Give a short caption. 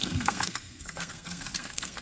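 A hand rummaging through a plastic bucket of scrap circuit boards, connectors and wires: a dense clatter of small pieces clicking and rattling against each other.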